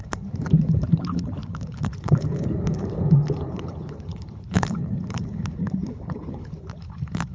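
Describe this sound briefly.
Muffled underwater noise of seawater moving against a submerged camera: a low rumble with many scattered clicks and pops.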